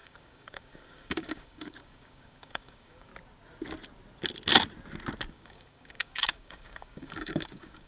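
Shotgun shells clicking and rattling as they are picked out of a plastic box and loaded into a shotgun: a string of sharp clicks and knocks, the loudest about four and a half seconds in. The loading is slow and fumbled, with a shell put in backwards.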